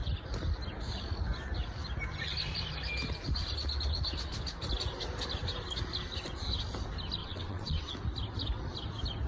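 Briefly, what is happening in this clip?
Small birds chirping repeatedly over a steady low rumble.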